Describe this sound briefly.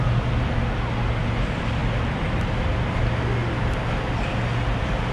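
Steady low hum of road traffic and motors.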